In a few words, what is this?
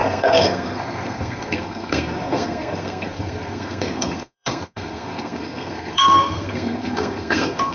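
ladle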